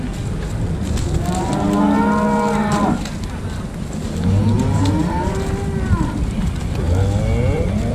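Beef cattle mooing: three long moos in a row, each rising and then falling in pitch.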